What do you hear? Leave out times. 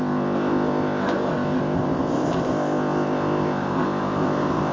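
2002 Chrysler Sebring's 2.7-litre V6 pulling the car up to speed.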